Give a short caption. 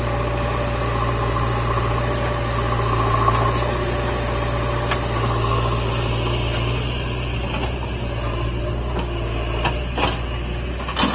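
Diesel engines of a JCB 3DX backhoe loader and a Sonalika tractor running steadily while the backhoe loads soil.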